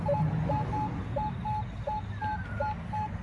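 Minelab metal detector giving short, repeated target beeps as its coil is swept over a buried object. The beeps are mostly one mid-pitched tone, with an occasional lower one, for a target reading in the low twenties.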